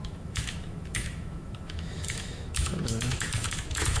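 Typing on a computer keyboard: two separate keystrokes, then a quick run of keystrokes in the last second or so.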